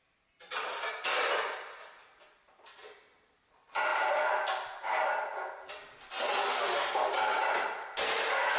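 Manual score-and-snap tile cutter at work: several scraping strokes of the scoring wheel across the tile, two of them starting with a sharp crack, about four seconds in and again near the end.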